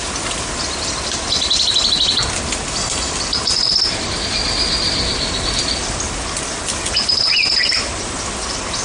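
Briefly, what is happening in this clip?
Small songbirds chirping in the background.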